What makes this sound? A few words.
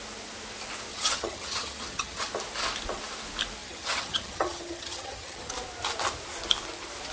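clicks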